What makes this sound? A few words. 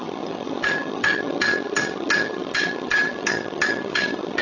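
hammer on anvil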